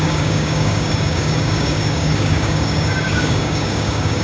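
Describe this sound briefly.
Volvo B12BLEA articulated bus running, heard from inside the cabin: a steady low engine and drivetrain drone.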